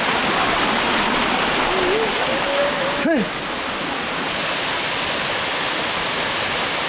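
Steady rushing hiss, like running water, under a faint voice. About three seconds in there is one short, loud vocal call.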